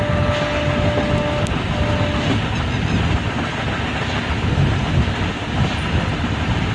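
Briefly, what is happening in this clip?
Express train's passenger coaches running along the track on a curve, heard from an open coach window.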